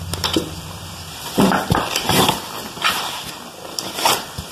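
Pages of a large paperback picture book being turned and handled: a few soft paper rustles and small taps, loudest about two seconds in.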